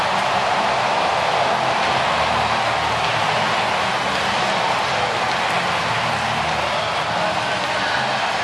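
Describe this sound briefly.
Baseball stadium crowd cheering a home run: a steady, loud roar of many voices.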